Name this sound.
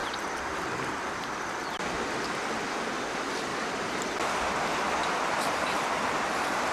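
ambient noise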